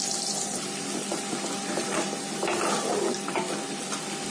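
Coconut and poppy-seed paste sizzling gently in hot oil in a pan, with a few sharp scrapes and taps of a wooden spatula stirring it from about two seconds in.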